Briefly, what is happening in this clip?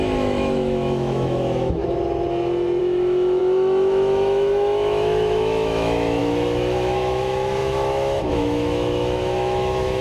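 Race car V8 engine heard from inside the cockpit at racing speed. It revs up through the gears with quick upshifts.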